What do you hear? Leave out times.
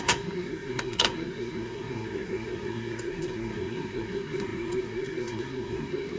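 Kitchen scissors cutting through roast chicken on a plate.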